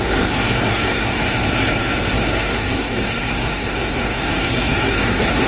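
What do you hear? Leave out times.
Electric power tool running steadily while it scrubs a two-stroke weed eater piston clean, with a continuous scraping, grinding noise over the motor's hum that shifts several times as the piston is pressed on and moved about.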